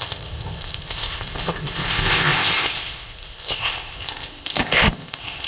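Plastic tarp crinkling and rustling as it is handled and pulled, with scattered clicks over a steady low hum and a sharp knock about four and a half seconds in.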